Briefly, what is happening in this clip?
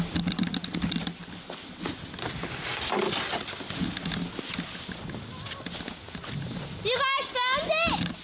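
Plastic sled sliding and scraping down snow, with wind buffeting the microphone.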